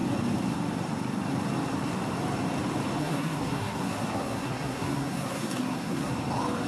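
Steady low rumble of motor traffic in the background, even throughout, with a faint steady high tone above it.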